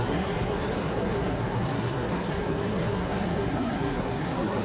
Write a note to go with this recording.
"Place de la Gare, Grenoble, evening curfew in the time of COVID19": Soundscape. Chapter 172-bis (add on august 18 2022) of Ascolto il tuo cuore, città. I listen to your heart, city, Thursday, June 3rd, 2021: recording from hotel room window in front of the Grenoble railway station during evening curfew. Almost than one year and four months after emergency disposition due to the epidemic of COVID19. Start at 9:31 p.m. end at 9:52 p.m. duration of recording 21’20”